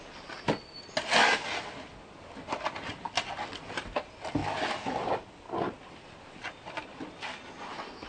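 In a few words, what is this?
shovel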